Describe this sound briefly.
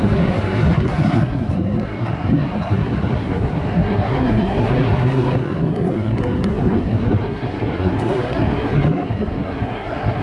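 Wind buffeting the microphone.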